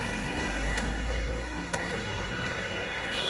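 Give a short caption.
Street traffic: a motor vehicle's low engine rumble.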